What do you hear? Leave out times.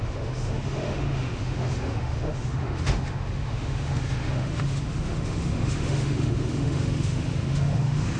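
Steady low rumble of a motor vehicle engine running close by, with people talking over it.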